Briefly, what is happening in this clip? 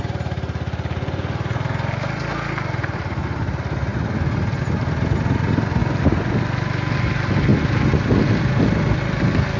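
Motorcycle engine coming in abruptly and running as the bike rides along.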